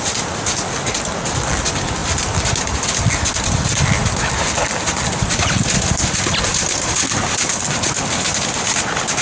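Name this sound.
horse hooves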